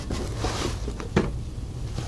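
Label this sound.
bubble wrap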